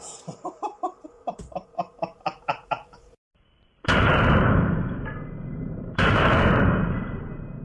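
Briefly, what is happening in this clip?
Mauser C96 Schnellfeuer pistol in 7.63x25 Mauser firing single shots in semi-auto.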